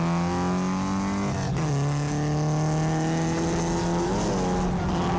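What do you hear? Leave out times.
Drift car engine under hard acceleration, loud and close.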